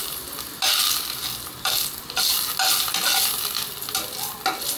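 Dried red chillies sizzling as they fry in oil in a wok, with a spatula scraping and knocking against the pan several times as they are stirred.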